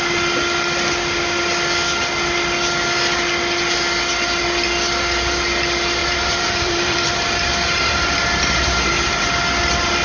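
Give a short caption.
1999 Okamoto PSG-52DX surface grinder running a test cut after maintenance. Its new, inverter-controlled spindle gives a steady whine as the table carries the workpiece back and forth under the grinding wheel.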